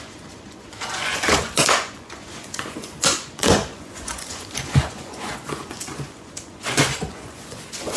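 Cardboard boxes and packaging being rummaged through by hand: irregular rustling, scraping and light knocks, loudest a little over two and a half seconds in.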